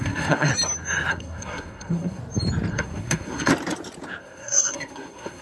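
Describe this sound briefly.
A Rottweiler making excited dog noises as it goes after the rubber tire of a lawn cart, with short knocks and scuffs.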